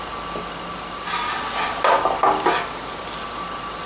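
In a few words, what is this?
object handling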